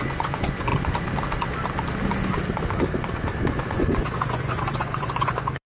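Hooves of several horses walking on a paved road, a continuous irregular clip-clop that cuts off suddenly near the end.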